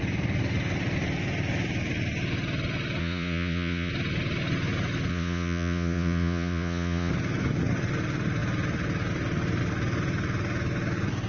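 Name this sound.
boat motor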